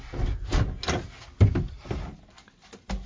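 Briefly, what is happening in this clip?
A motorhome's interior door being unlatched and opened.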